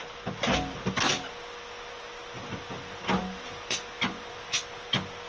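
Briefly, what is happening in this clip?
Irregular sharp clicks and knocks of hand work on a thin aluminum diamond-plate box and its piano hinge, some single and some in short clusters, over a faint steady hum.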